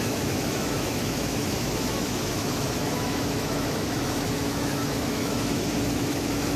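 Cargo truck engine running, a steady drone under a held hum that grows a little stronger near the end.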